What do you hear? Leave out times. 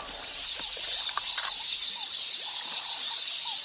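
Chorus of birds chirping: a dense run of quick high chirps, with short, clear lower notes repeated over it.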